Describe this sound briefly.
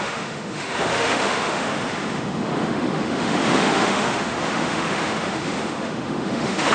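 Sea surf: waves washing in.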